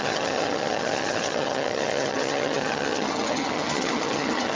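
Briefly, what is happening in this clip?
Suzuki Samurai's four-cylinder engine running while the small 4x4 rattles and shakes over a washboard dirt road, heard from inside the cab, with steady road noise and scattered sharp clicks.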